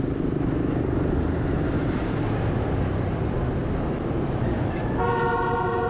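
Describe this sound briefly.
A motor scooter's engine runs steadily as it rides through dense street traffic.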